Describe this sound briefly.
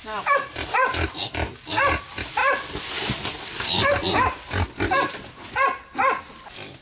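Several animals calling over and over.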